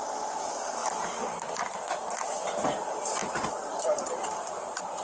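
Car door being opened and handled close to a body-worn camera: a few scattered clicks and knocks over a steady background hum.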